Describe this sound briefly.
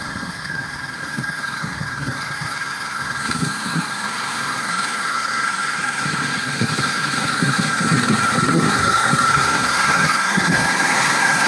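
Radio-controlled scale Bell 206L helicopter flying close by: a steady high whine that grows louder as it comes near, with irregular low buffeting thumps over the first two-thirds.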